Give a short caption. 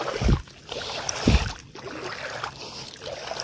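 Footsteps wading through shallow seawater.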